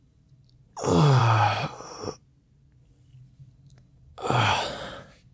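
A man sighs twice. The first is a long voiced sigh that falls in pitch, about a second in. The second is a shorter, breathier sigh about four and a half seconds in.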